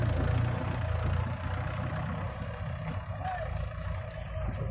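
Mahindra 585 DI tractor's diesel engine running steadily at idle, a little louder for the first second or so and then settling.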